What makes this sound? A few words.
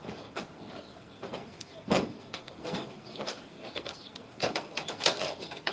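bird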